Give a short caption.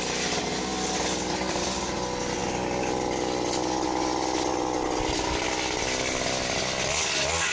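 Small petrol engine of a wheeled earth auger running steadily.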